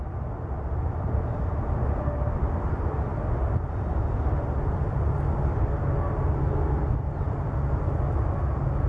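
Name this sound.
traffic and aircraft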